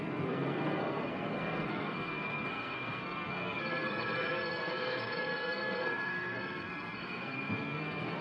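Telephone bell ringing once for about two seconds, starting about three and a half seconds in.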